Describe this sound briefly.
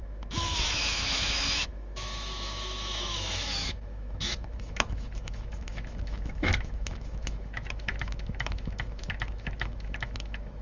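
Sharp clicks and taps of small hard plastic and carbon-fibre parts being handled.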